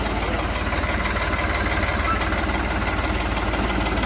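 New Holland 3630 tractor's three-cylinder diesel engine idling steadily.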